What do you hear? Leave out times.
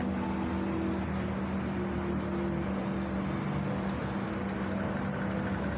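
A steady mechanical hum at one constant pitch, running throughout, over a steady background noise.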